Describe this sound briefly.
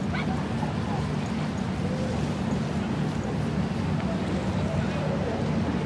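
Dog barking.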